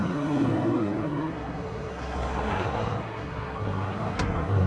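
Modern cars driving past one after another at low speed: engine tones and tyre noise swell and fade as each passes, with a louder low engine note from the next car near the end.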